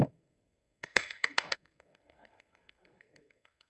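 Hands clapping: a quick run of about six sharp claps about a second in, then fainter, rapid claps that keep going until near the end.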